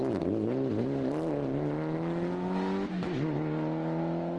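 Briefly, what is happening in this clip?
Race car engines accelerating hard up a hill-climb course, one car after another, each revving up and shifting up through the gears. A few sharp cracks come from the exhaust on the way.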